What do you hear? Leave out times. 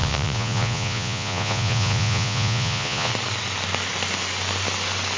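Heavy rain falling steadily: an even hiss with scattered sharp drop taps.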